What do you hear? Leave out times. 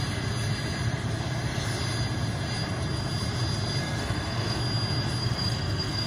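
Mil Mi-8-type twin-turbine helicopter running on the ground with its main rotor turning: a steady low engine and rotor noise under a thin high turbine whine.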